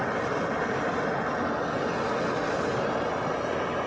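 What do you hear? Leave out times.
Hand-held gas torch flame burning with a steady rushing noise, preheating an aluminum part to drive off surface condensation before TIG welding.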